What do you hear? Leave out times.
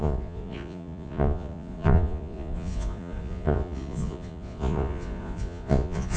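Steel-tip darts striking a Winmau Blade 6 bristle dartboard.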